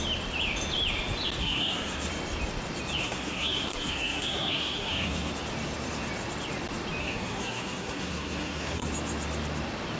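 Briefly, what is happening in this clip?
Small birds chirping in short clusters of calls over a steady outdoor hiss and low rumble.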